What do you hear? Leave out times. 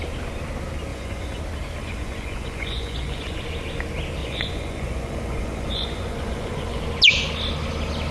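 Osprey alarm calls.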